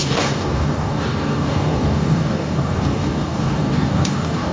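A sharp click about half a second in and a few faint ticks near the end, over a steady low rumble.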